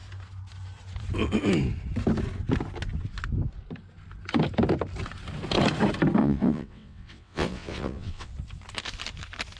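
A cardboard box being handled and shifted inside a plastic kayak hull: rustling, clicks and knocks, with a few drawn-out squeaks that fall in pitch, loudest in the middle.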